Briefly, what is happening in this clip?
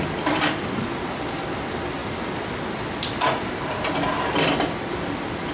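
Steady hiss of an aquarium's air-stone bubble curtain, with a few short knocks and clicks on top.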